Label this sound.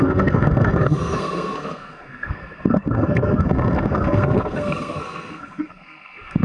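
underwater water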